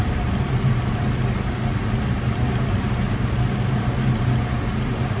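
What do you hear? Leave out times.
A steady low mechanical hum with a few faint steady tones above it, unchanging throughout, with no distinct events.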